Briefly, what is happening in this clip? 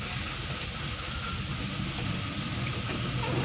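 Heavy vehicle's engine running as it creeps through stop-and-go traffic, a steady low rumble heard from inside the cab, with a few brief squeaks now and then.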